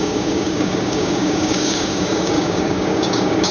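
A high-powered wok burner's flame rumbles steadily under a wok of vegetables being stir-fried with a metal ladle, with a light sizzle. In the last second or so, a few sharp clinks come from the ladle striking the wok as the greens are tipped out.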